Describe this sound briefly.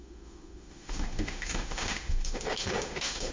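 Horizontal window blinds rattling and clattering as a cat climbs and hangs on the slats.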